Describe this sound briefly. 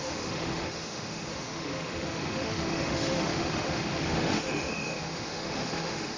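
F-C25 fully automatic tissue sealing and packing machine running.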